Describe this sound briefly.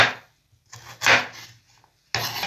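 Knife chopping on a wooden cutting board: irregular sharp strikes, some in quick pairs.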